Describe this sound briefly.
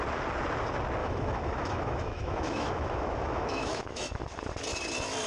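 Suzuki RM125 two-stroke single-cylinder dirt bike engine running under throttle while riding, mixed with heavy wind buffeting on the helmet-mounted camera.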